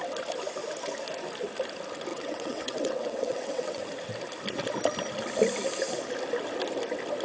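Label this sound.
water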